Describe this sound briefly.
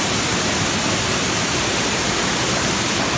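Steady rush of Glen Ellis Falls, a tall waterfall running strong after heavy overnight rain.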